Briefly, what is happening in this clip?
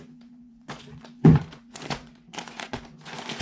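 Brown kraft paper wrapping crinkling and rustling in irregular bursts as a bundle of folded clothes is lifted out and unwrapped.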